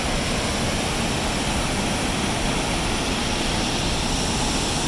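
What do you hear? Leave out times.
Tar River pouring over a dam spillway and churning through rocky rapids.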